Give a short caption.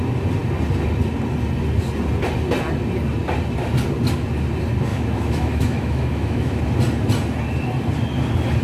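Shatabdi Express passenger coach rolling into a station, heard from inside the coach: steady rumble with scattered clicks from the wheels over the rails.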